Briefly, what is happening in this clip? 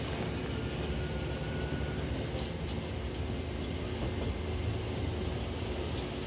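Diesel construction machinery running steadily: a tracked excavator's engine and hydraulics working as it swings.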